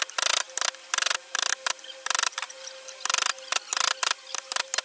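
Claw hammer tapping the wooden handle of a carving gouge as it cuts into the wood: a quick, uneven run of sharp taps, often several in a row, with short pauses between groups.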